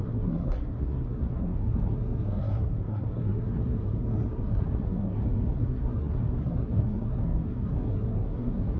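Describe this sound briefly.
2014 Porsche 911's flat-six engine running steadily while the car is driven, its hum under a dense low rumble of road noise.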